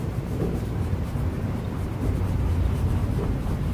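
Soft scratchy strokes of a paintbrush working oil paint across a canvas, spreading and blending the colours, over a low steady hum.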